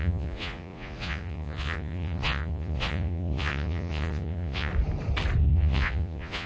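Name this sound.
footsteps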